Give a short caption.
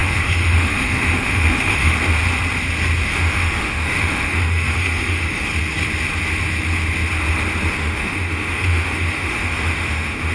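Motorcycle riding at steady road speed: wind rushing over the handlebar-mounted camera, with the motorcycle's engine running steadily underneath.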